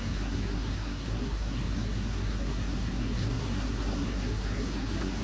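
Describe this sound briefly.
A steady low outdoor rumble with a few faint clicks over it.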